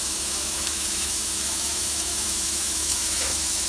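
Raw beef burger patties sizzling on a charcoal grill grate over hot coals: a steady, even hiss.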